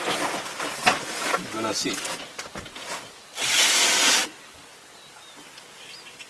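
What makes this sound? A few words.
speech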